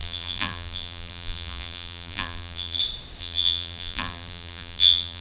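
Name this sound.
hand tools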